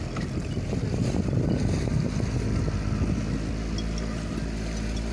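Motorboat engine running steadily under way, with the rush of water along the hull. The engine hum grows clearer about halfway through.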